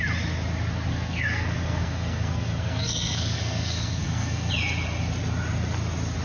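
About five short, high-pitched animal calls, each sliding quickly down in pitch, over a steady low hum.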